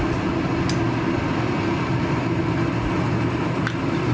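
A steady low mechanical hum, with one light click about a second in.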